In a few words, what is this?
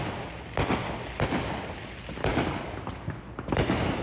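fireworks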